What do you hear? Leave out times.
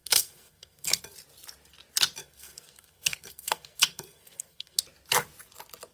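Hands squeezing and poking slime.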